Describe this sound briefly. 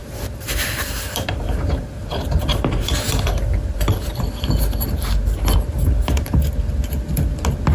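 Hand-tool work: scattered scrapes, clicks and taps.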